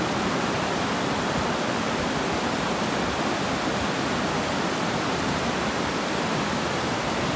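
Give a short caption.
Steady rush of water cascading over a low weir into the pool below, an even hiss with no pauses.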